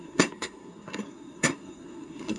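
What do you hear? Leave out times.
Metal spoon clinking against an enamel bowl as it tosses date balls in milk powder: about seven short, sharp clinks at uneven intervals.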